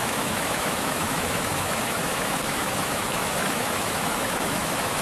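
Water pouring over the wide crest of a low concrete dam (weir) and splashing into the foam below: a steady, even rushing of water.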